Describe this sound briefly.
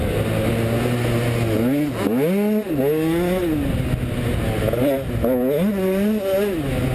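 KTM 125 SX's single-cylinder two-stroke engine revving hard as the bike is ridden, its pitch climbing and falling over and over with the throttle and gear changes.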